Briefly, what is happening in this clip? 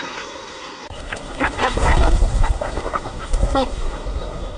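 Ruff (Calidris pugnax) calling.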